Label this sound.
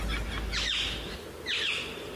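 chirps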